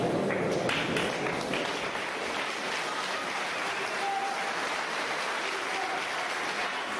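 Crowd applauding and cheering, a steady dense clatter of many hands with a few voices calling out above it.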